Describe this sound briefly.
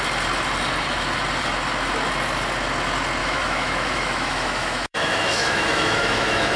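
Tractor diesel engines running steadily while working a silage pit.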